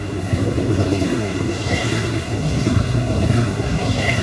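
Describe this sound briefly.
Fast intermodal freight train of double-stack container cars and trailer-carrying spine cars passing close by. The steel wheels rumble and rattle steadily on the rails, with a continuous high-pitched squeal over them.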